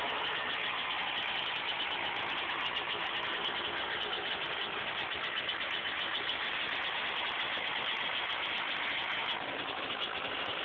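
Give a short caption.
Yamaha YZ125 dirt bike's single-cylinder two-stroke engine running steadily at idle, without revving.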